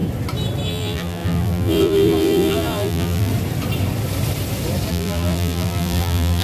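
Kabab sizzling as it cooks, a steady hiss. About one and a half seconds in, a held tone lasts roughly a second over it.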